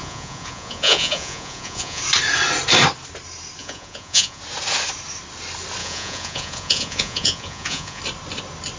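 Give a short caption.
Small hand-work sounds at a breaker panel as labels are fitted with a small tool.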